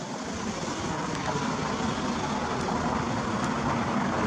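Road traffic noise from a vehicle on the street, growing steadily louder as it draws near.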